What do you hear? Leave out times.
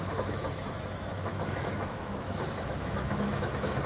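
Doosan DX225LC-3 crawler excavator's diesel engine running steadily. It swells louder several times as the boom, arm and bucket are worked.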